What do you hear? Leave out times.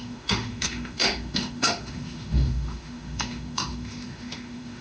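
Wire balloon whisk beating eggs and chopped vegetables in a ceramic bowl, its wires clicking irregularly against the bowl.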